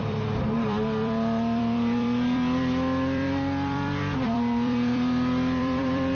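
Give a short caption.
Race car engine heard from inside the cockpit under full throttle.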